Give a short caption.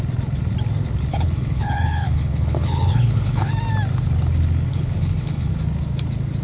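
Baby monkey giving about six short, high cries that each rise and fall in pitch, over a steady low rumble.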